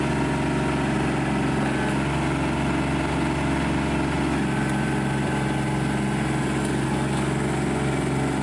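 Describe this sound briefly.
Kubota L3800 compact tractor's three-cylinder diesel engine running steadily as the tractor drives slowly with its backhoe attached.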